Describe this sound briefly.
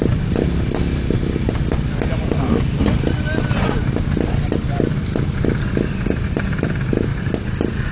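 Aprilia Climber two-stroke trials motorcycle working up a steep rocky climb at low revs, its exhaust popping rapidly.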